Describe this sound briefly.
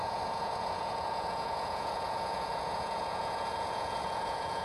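HO-scale model diesel locomotive's sound decoder.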